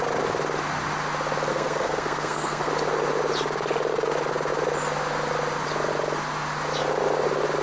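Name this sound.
frog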